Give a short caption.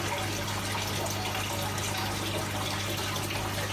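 Aquarium water trickling and bubbling steadily over a low, constant hum, typical of a tank's filter or air pump running.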